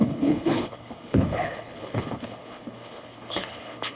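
Objects knocking about as a metal helmet is pulled down from a high shelf: one sharp knock about one and a half seconds in, then a few lighter knocks and bumps.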